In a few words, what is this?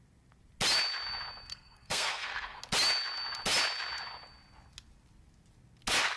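carbine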